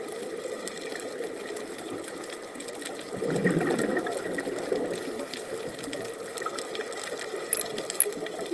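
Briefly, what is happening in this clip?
Underwater sound on a coral reef: a steady fine crackle of many small clicks, typical of reef snapping shrimp. Over it come three bubbling rushes of scuba regulator exhaust bubbles.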